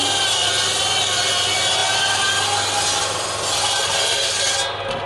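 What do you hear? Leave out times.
Bench-mounted power saw running steadily with a low motor hum, cutting lengthwise through a palm log.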